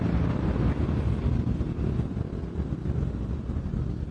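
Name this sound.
traffic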